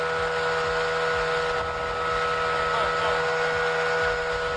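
Outboard motor of a small fishing boat running steadily at speed, a constant whine, with wind buffeting the microphone.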